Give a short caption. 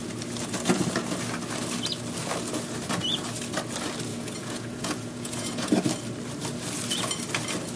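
Day-old guinea fowl keets scratching and pecking in straw bedding, a faint dense patter of rustles, light clicks and taps, with a few short high peeps.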